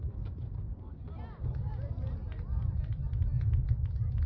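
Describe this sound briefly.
Spectators shouting and cheering for a batted ball at a youth baseball game, loudest just after the swing, over a steady low rumble.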